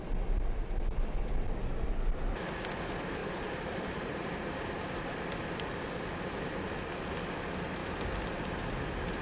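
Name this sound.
hail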